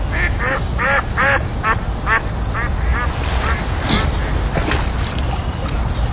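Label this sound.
duck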